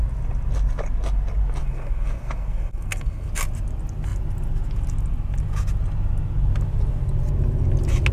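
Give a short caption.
Close-miked chewing and biting of takeout chicken and fried rice, with wet mouth sounds and scattered sharp clicks. A steady low rumble runs underneath.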